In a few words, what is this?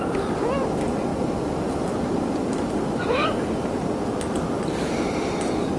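bird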